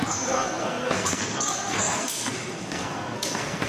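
Basketball gym ambience: balls bouncing on the court in repeated sharp thuds, short high sneaker squeaks, and indistinct voices in the hall.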